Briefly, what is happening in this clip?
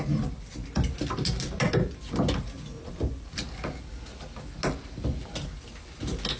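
Irregular knocks, clunks and clicks of brass washing-machine valves and copper pipe fittings being handled and fitted.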